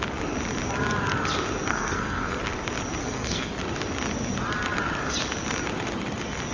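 A crow cawing three times in short harsh calls, about a second apart and then again a few seconds later, over a steady background hiss.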